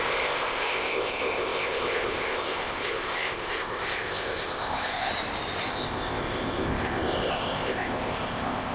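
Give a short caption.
Turbofan engines of a British Airways CityFlyer Embraer regional jet on landing approach, passing low.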